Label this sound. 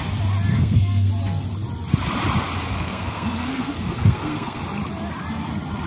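sea waves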